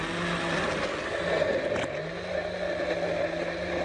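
Electric blender motor running steadily at speed, puréeing mango pieces into a smooth pulp. A brief knock comes about one and a half seconds in, and the motor carries on.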